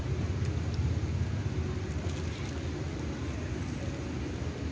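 Steady low rumble of outdoor background noise, with a few faint clicks around the middle.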